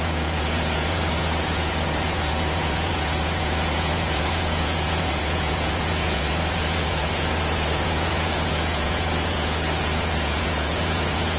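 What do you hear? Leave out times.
Timberking hydraulic band sawmill running steadily as its band blade cuts along a log.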